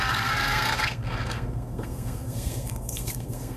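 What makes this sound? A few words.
switch machine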